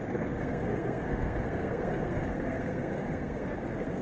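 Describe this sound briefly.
Longboard wheels rolling on rough asphalt.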